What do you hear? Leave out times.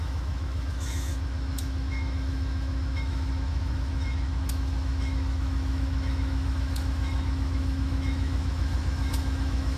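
GE Genesis diesel locomotive's engine running with a deep, fast-pulsing rumble and a steady hum as it pulls a passenger train slowly past, growing gradually louder. A few sharp clicks sound along the way.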